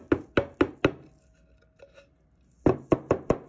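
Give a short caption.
A wooden craft board being knocked sharply to shake off loose glitter.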